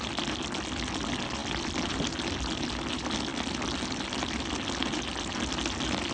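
Chicken and pork adobo in coconut milk simmering in a wide pan: a steady, soft bubbling with a fine crackle of sizzling fat.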